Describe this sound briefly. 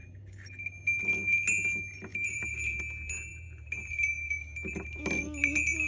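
Small hand-forged Kachchh bells ringing and clinking as they are handled and strung on a cord.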